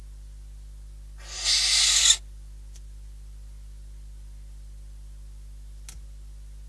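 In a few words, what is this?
barn owl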